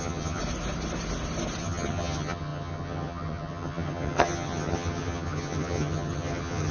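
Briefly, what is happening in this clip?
A small metal part being hand-lapped on a flat steel plate with abrasive paste: a gritty scraping rub that goes on unbroken, over a steady low hum.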